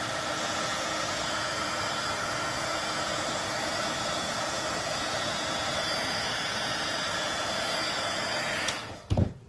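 Craft heat tool blowing hot air steadily over wet alcohol ink to dry it, switching off about eight and a half seconds in. A single short knock follows just after.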